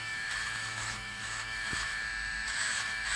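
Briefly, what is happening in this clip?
Powertec TR-758 cordless beard trimmer running with a steady buzzing hum.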